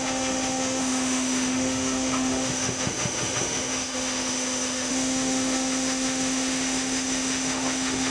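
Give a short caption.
Electric belt-driven scroll saw running and cutting through a plywood board, a steady mechanical hum from the motor and reciprocating blade with a higher whine over it.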